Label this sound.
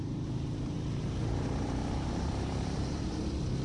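motorcycle engine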